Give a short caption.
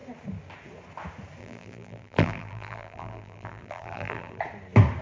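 Table tennis ball clicking off bats and table during a rally.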